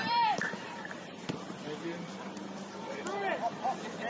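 Footballers shouting to each other during a match, with a sharp knock of the ball being kicked about half a second in and a fainter knock a second later. More shouted calls come near the end.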